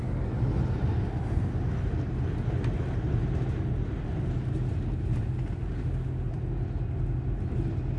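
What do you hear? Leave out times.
City bus running.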